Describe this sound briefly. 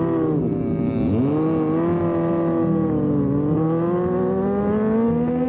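Engine revving.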